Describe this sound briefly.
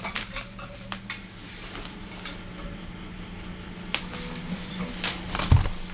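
Handling noise: scattered clicks and knocks.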